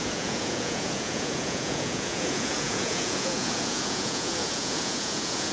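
Water gushing into a canal lock chamber through the upper gate's sluices as the lock fills to lift the boats: a loud, steady rush of churning white water.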